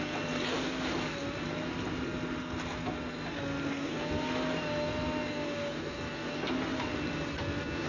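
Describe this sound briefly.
JCB backhoe loader's diesel engine running steadily, its pitch wavering a little as the hydraulic backhoe arm digs and churns waterlogged clay to make brick mud.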